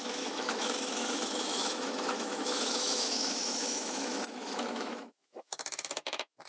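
A drill running steadily for about five seconds as it bores out screw holes in plywood to enlarge them for dowels, then it stops suddenly. Short, quieter knocks and clatter from handling follow.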